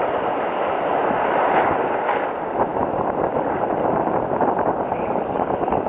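Steady rush of surf breaking and washing up the beach, with wind on the microphone, while a spinning reel is cranked in; many short, light ticks run through it from about halfway.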